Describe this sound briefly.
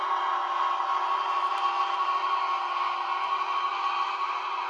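N-gauge model trains running on the layout: a steady whir of small electric motors with wheel clatter on the track.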